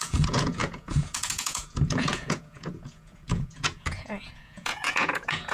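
Quick runs of rapid clicking from a chime mantel clock being handled as its hands are set, with some muttered speech.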